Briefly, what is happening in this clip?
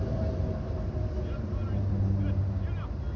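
Distant voices of players and spectators calling out across a soccer field, scattered short shouts over a low steady rumble.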